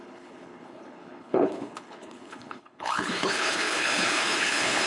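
A sharp thump about one and a half seconds in, followed by a few small clicks; then, about three seconds in, a handheld electric mixer switches on, its whine rising quickly as the beaters spin up and then running steadily as it beats eggnog into creamed butter and sugar in a glass bowl.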